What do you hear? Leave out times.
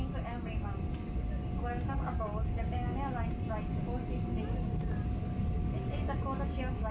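Boeing 777-300ER cabin noise during pushback.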